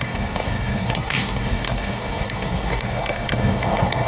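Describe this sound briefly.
Small fire of dry spruce branches crackling, with irregular sharp pops and snaps.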